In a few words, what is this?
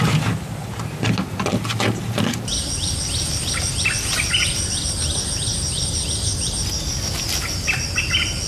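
insects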